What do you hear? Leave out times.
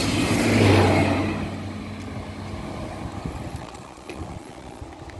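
A motor vehicle drives past.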